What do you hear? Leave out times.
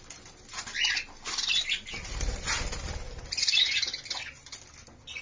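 A cage of white budgerigars chattering with rapid high chirps, with their wings fluttering now and then.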